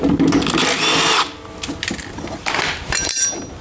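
Milwaukee cordless driver spinning a socket in short bursts, undoing the bolts of a cover on a mower engine, followed by metal clinks of the socket and parts being handled near the end.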